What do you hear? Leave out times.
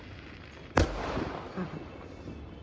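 A Cock Brand 15-star repeater skyshot firing.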